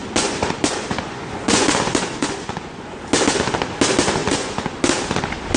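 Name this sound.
fireworks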